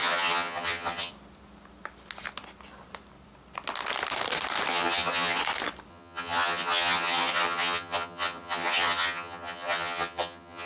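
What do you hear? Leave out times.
Clear plastic bag of packaged snacks crinkling as it is handled and turned over, in four stretches of crackling with short quiet pauses between them.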